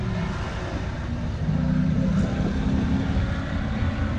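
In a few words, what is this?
car engine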